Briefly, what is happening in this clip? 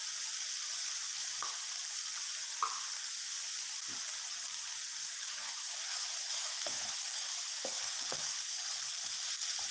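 Chopped onion, garlic, bird's-eye chillies and pounded dried shrimp sizzling steadily in oil in a non-stick wok, stirred and scraped with a wooden spatula.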